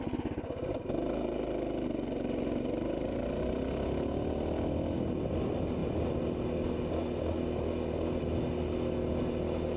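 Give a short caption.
Tillotson 212 Hemi single-cylinder engine on a mini bike under full throttle.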